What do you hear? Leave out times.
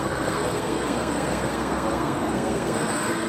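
Steady jet aircraft noise: a continuous roar carrying a steady hum and a thin, high whine.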